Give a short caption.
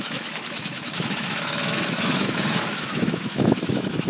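Boat motor running with the boat under way.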